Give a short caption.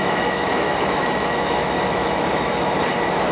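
Long Island Rail Road trains at a station platform: an M7 electric multiple unit pulling out, with a DM-30AC locomotive-hauled train arriving later. Loud, steady rumble with several high-pitched whining tones and wheel squeal that hold throughout.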